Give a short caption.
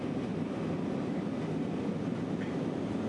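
Steady low rumble of cabin noise inside an Airbus A320-200 in flight: the drone of its CFM56 turbofan engines mixed with the rush of air along the fuselage.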